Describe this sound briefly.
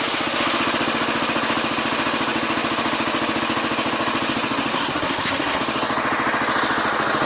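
Gravely 432 walk-behind tractor's engine cold-started in freezing weather.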